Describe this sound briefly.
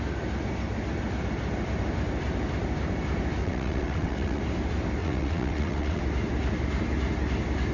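Diesel-electric locomotive 4212's engine cold-starting in the shop.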